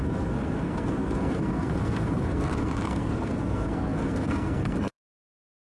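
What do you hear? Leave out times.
Land Rover Defender engine and drivetrain running steadily, heard from inside the cab while driving slowly over a rough stony track, with scattered knocks and rattles as the wheels go over stones.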